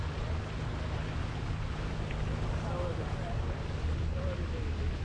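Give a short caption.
Jet ski engine running steadily under way, with rushing water and wind buffeting the microphone.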